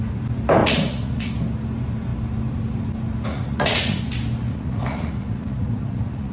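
Pool balls clacking on a small folding pool table. There is a sharp click about half a second in, then a few fainter knocks, and another cluster of clacks around four seconds as a shot is played, all over a steady low hum.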